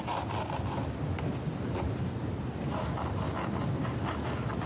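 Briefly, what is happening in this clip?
Drawing strokes scratching on paper, several short strokes one after another, over a steady low rumble.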